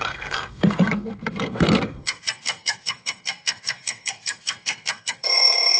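Plastic clacks of a toy oven door being shut, then a kitchen timer ticking about six times a second for some three seconds and ending in a steady ring of about a second, the timer's signal that the food is done.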